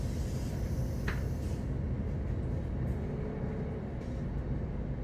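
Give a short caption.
Cabin sound of a 2007 Solaris Urbino 12 III city bus under way: its DAF PR183 diesel engine running through the ZF six-speed automatic gearbox, with steady tyre and road noise.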